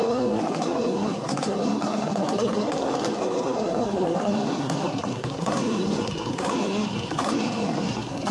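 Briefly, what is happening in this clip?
Montesa VR360 motorcycle's 414cc big-bore single-cylinder two-stroke engine being revved up and down repeatedly.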